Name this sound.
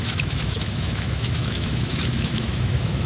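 vehicle engine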